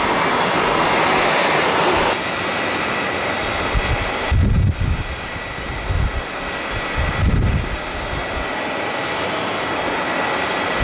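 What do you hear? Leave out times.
Twin jet engines of a Delta Airbus A330 at takeoff power, a loud steady roar as it lifts off and climbs away.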